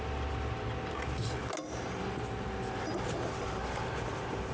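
Needle-nose pliers working the spring clamps on an engine's PCV hoses: one sharp metallic click a little under two seconds in and a few lighter clicks and ticks, over a steady low hum.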